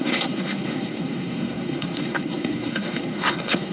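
Foil-laminate MRE ration pouches crinkling and rustling as they are handled, with a few short sharp crackles, the loudest pair about three and a half seconds in.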